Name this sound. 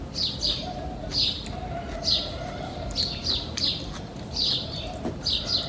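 bird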